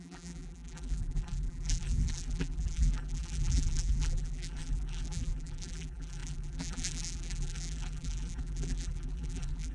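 Footsteps crunching through dry fallen leaves on a forest trail, at a steady walking pace. A low rumble joins from about a second in.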